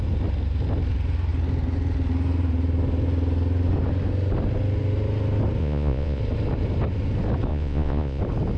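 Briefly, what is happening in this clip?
Kawasaki Ninja 500R's parallel-twin engine running while riding, holding fairly steady revs.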